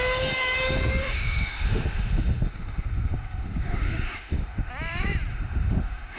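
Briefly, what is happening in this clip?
SH .28 two-stroke nitro glow engine of an HB Lightning Stadium Sport RC stadium truck, revving up again and again as it drives off.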